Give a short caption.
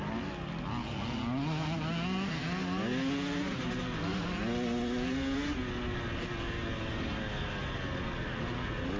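An off-road race engine revving hard.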